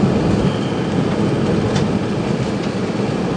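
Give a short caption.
Airbus A380 cabin noise in flight: a steady rumble of the engines and rushing air, heard from a window seat over the wing.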